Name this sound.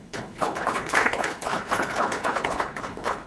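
applause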